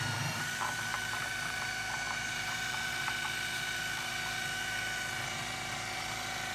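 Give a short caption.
KitchenAid food processor running steadily as it shreds broccoli fed down the chute: a constant motor whine with light clicking from the pieces against the spinning disc.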